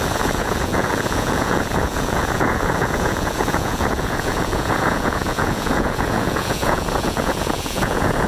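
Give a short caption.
Strong wind buffeting the camera's microphone: loud, continuous wind noise that flutters in gusts without letting up.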